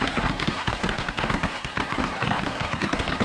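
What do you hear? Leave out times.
A long string of firecrackers going off in a rapid, continuous crackle of sharp bangs.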